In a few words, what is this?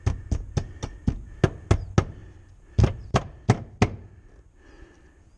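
hammer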